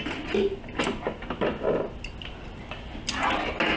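Chopsticks and metal tongs tapping and scraping on a cast iron pot-lid griddle as pieces of meat are picked up: scattered clicks and a few short scrapes.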